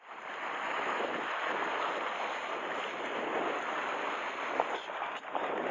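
Sea surf washing and foaming over shore rocks, a steady rushing hiss. It drops out briefly near the start, and a single sharp tap sounds about four and a half seconds in.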